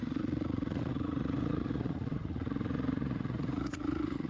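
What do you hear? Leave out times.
Kawasaki Ninja 650 parallel-twin engine in an off-road go-kart, running and revving on a dirt trail, its pitch rising and falling with the throttle.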